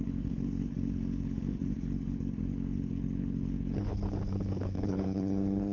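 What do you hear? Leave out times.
Kawasaki Z800's inline-four engine running at a steady cruise.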